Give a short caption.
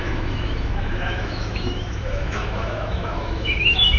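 Small birds chirping over a steady low background noise.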